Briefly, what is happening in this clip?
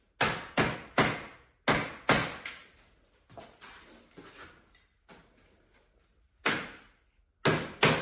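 A mallet hammering PVC pipe into its fittings, seating the joints of a pipe panel. The sharp strikes come in quick runs of two to four, with fainter taps between the runs.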